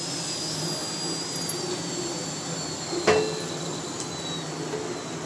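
Hot oil sizzling quietly in a deep frying pan after a batch of potato chips is lifted out, with a faint high whine slowly falling in pitch and a single metal knock about three seconds in.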